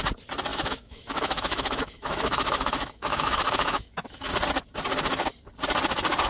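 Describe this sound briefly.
Raw radish being grated on a metal hand grater: runs of quick rasping strokes, with a few short pauses between runs.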